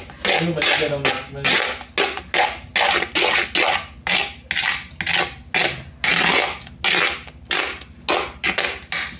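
Spoon stirring a thick palm-oil ncha sauce in an earthenware pot, scraping against the pot wall in quick rhythmic strokes, about two to three a second, that stop shortly before the end.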